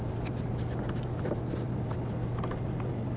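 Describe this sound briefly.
Bolts being turned into a plastic play table with a small hand assembly tool: scattered light clicks and scrapes of metal on plastic, over a steady low hum.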